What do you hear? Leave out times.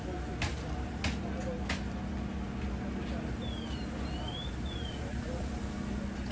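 Steady low rumble of fire apparatus engines running at a fire scene, with scattered sharp knocks and bangs and repeated short high chirps that rise and fall.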